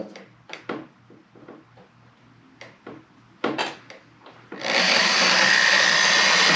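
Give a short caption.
Corded electric drill boring holes through the snowblower's sheet-steel frame.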